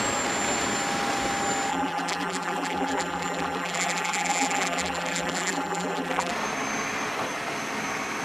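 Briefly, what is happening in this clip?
Dreame H12 Pro cordless wet-dry vacuum running on a wet spill of oatmeal and oat milk, its suction motor and spinning roller brush giving a steady hiss with a thin motor whine.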